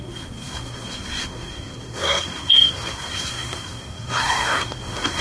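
Nylon windbreaker fabric rustling as it is handled and unfolded, with a sharp click just before halfway and a brief zipper-like rasp about four and a half seconds in.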